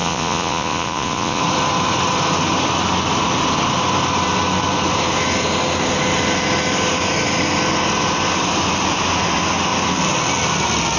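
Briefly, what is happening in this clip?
Tracked stump grinder running hard, its engine and spinning cutting wheel grinding into a stump with a steady whine over dense mechanical noise.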